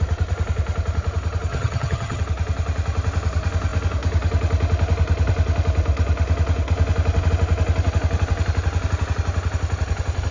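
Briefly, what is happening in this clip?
Honda XR250 Tornado's single-cylinder four-valve engine idling steadily.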